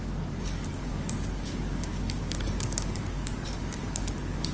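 Typing on a computer keyboard: irregular, sharp key clicks over a steady low hum.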